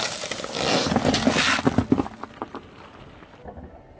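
Car tire rolling over a plastic dish of small hard-coated candies, crunching and cracking the dish and candies, with candies scattering and pattering on the asphalt. The crackling is loudest in the first two seconds, then thins to scattered clicks and dies down.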